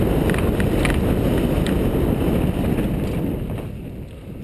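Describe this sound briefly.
Wind buffeting a helmet-mounted camera's microphone over the rumble of mountain-bike tyres on a dirt trail, with a few sharp rattling clicks from the bike.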